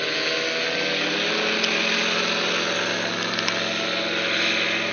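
Paramotor's engine droning in flight overhead; its pitch slides down about a second in, as if the throttle eases off, and then holds steady.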